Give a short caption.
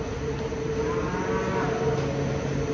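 Steady hum of large barn circulation fans.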